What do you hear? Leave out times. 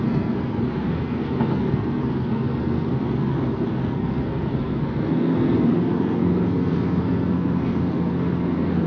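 Cabin noise of a BMW 220d xDrive Gran Coupe cruising at motorway speed: steady tyre and road rumble with the hum of its four-cylinder diesel, the hum shifting pitch a few times.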